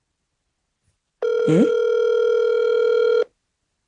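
A single steady telephone line tone, about two seconds long, starting and stopping abruptly, with a brief spoken 'Eh?' over its start.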